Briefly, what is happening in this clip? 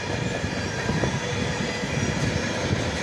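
Freight train of gas tank wagons rolling past: a steady rumble of steel wheels on rail, broken by a few sharp knocks from the wheels, with a faint steady whine above it.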